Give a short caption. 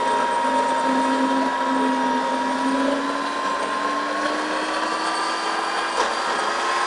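A vehicle's engine running with a steady whine that slowly rises in pitch.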